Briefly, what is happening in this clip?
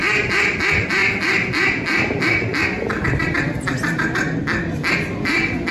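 Hand-blown mallard duck call imitating a hen's quacks: spaced single quacks.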